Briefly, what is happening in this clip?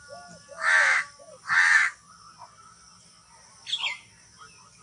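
House crow cawing.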